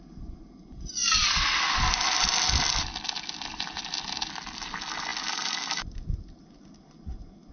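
Red sauce poured from a jar into a hot oiled frying pan on a propane camp stove, sizzling sharply as it hits the oil about a second in, then settling to a steadier sizzle that cuts off about six seconds in. Low bumps from handling the pan run underneath.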